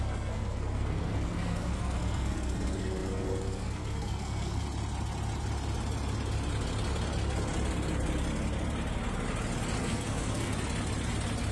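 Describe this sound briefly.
International truck engine idling steadily.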